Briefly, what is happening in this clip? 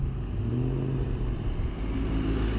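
Road traffic on a busy multi-lane road heard from a moving bicycle.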